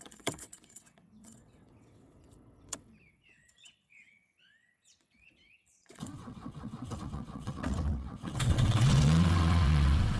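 A VW Passat B2's 1.6-litre four-cylinder diesel is cranked and started about five and a half seconds in, catches, revs up and drops back as it settles to idle. It starts on the diesel still left in the fuel filter, not yet on the cooking oil. Before the start a few clicks and faint bird chirps are heard.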